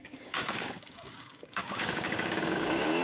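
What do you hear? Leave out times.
Volvo Penta Sail 90 9 hp two-stroke outboard starting.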